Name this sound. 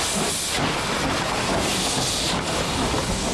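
steam locomotive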